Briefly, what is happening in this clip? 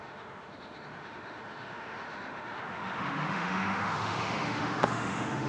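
Aircraft engine noise from a plane in flight.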